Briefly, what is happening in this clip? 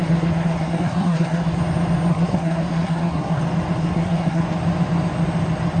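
Scania L94UB Wright Solar single-deck bus heard from inside the saloon while under way: its rear-mounted Scania five-cylinder diesel gives a steady low drone, held at even revs, over constant road and tyre noise.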